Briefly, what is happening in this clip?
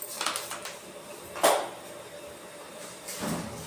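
Scattered clicks, knocks and rustles of kitchen handling over a steady faint hum.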